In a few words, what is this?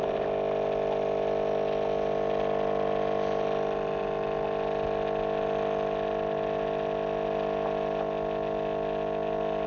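coffee machine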